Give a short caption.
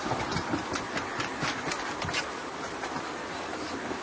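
Basset hounds' paws and claws clicking and pattering on wooden deck boards as they play chase, in quick irregular taps.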